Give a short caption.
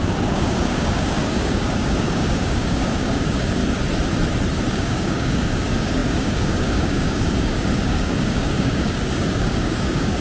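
Waterfall and rapids rushing steadily: an even, deep wash of water noise that holds without a break.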